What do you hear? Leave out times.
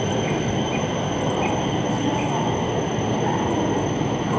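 Steady mechanical roar from a Shinkansen bullet train alongside the platform.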